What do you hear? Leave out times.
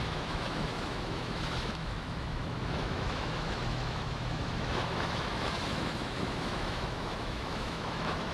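Boat engines running with a steady low hum, under wind noise on the microphone and surf at the inlet, with several short, sharper rushes of water or wind noise.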